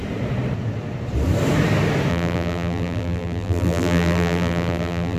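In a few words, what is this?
car engine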